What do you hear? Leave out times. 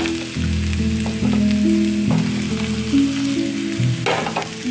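Carrot slices and shallots sizzling in hot coconut oil in a frying pan, stirred with a wooden spatula that knocks and scrapes against the pan a few times.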